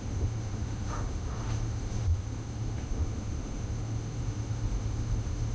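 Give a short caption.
Crickets trilling steadily over a loud, steady low rumble, with a few soft knocks.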